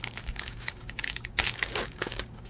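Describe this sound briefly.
Baseball trading cards being handled and sorted into stacks on a table: dry rustling of card stock in quick, irregular strokes, some louder than others.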